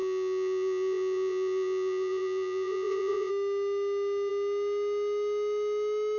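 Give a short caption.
Befaco Even analog VCO's triangle-wave output, a steady tone with a soft set of overtones, gliding slowly upward in pitch as its fine-tune control is turned to bring it to 440 Hz.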